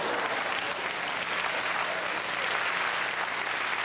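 A large theatre audience applauding, a dense and steady clatter of many hands.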